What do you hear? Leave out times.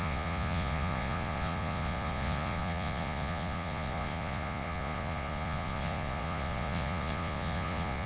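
Eicher 485 tractor's three-cylinder diesel engine running steadily under load, turning a rotavator to puddle a wet paddy field.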